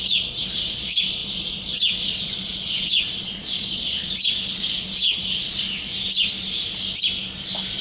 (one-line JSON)
{"title": "derb el horra, Fès, Morocco - Ryad Salama", "date": "2018-03-27 06:30:00", "description": "Oiseaux dans la cour du riad.", "latitude": "34.06", "longitude": "-4.98", "altitude": "353", "timezone": "Africa/Casablanca"}